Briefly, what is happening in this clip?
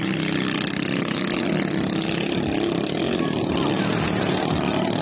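Boat engine running under way, a loud steady drone.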